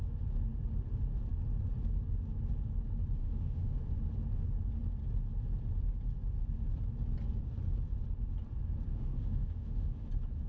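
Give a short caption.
Steady low rumble of a vehicle driving on a dirt road, heard from inside the cabin: engine and tyres on the unpaved surface.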